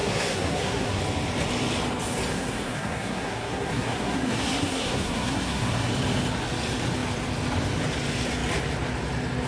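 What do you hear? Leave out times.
Heavy diesel equipment running steadily in the street and on the tracks, a dense mechanical noise with a faint low hum.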